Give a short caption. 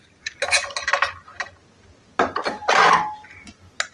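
Scattered clicks, taps and scrapes of a small screwdriver and hard plastic parts as a toy train engine is screwed back together.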